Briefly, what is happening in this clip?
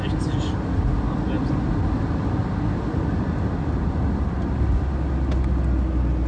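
Steady road and engine noise inside a car's cabin while driving at motorway speed.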